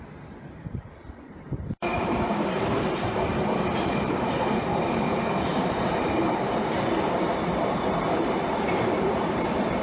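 London Underground 1972-stock Bakerloo line tube train running into the platform at speed: a loud, steady rush of wheel and motor noise with faint high whines. It starts abruptly about two seconds in, after a quieter low rumble.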